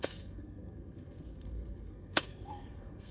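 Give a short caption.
Dry wood being broken up for firewood: a sharp crack now and then, about eight in all at irregular intervals. Under it runs a low, steady rumble of wind.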